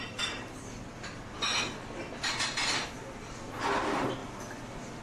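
Cutlery and dishes clinking in a few short, separate clatters, with a sharp clink near the end.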